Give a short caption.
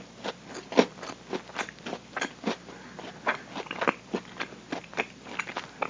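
Close-up biting and chewing of a thick Oreo milk chocolate bar: a steady run of quick crunches and crackles as the chocolate and the cookie pieces in it break between the teeth.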